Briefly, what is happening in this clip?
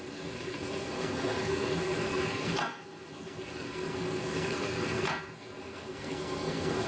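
Steady frying hiss with a low hum from the stovetop.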